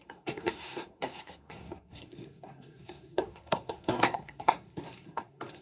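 Metal spoon stirring thick ground chana dal paste in a steel mixer-grinder jar: irregular scrapes and clicks of the spoon against the steel.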